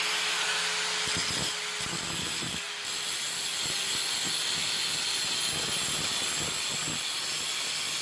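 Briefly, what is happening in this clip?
Electric angle grinder running under load, its disc grinding rust off the top of an old steel railroad rail: a steady motor whine under a harsh, hissing grind.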